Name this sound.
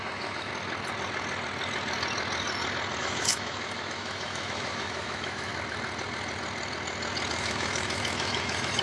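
diesel locomotive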